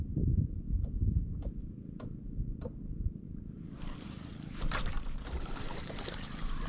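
Water splashing and sloshing in a shallow, muddy reed channel, setting in about halfway through as a run of sharp splashes. Before it there is a low rumble and a few light clicks.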